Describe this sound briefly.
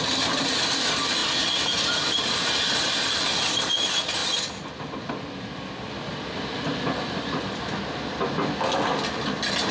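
Kobelco 220 hydraulic crawler excavator working in broken rock: its engine runs steadily under load while the bucket scrapes and digs through stones, with rocks clattering and tumbling.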